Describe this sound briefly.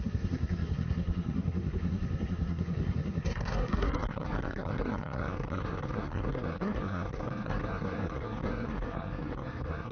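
Motorcycle engines heard from the rider's position while riding in traffic, with wind rush.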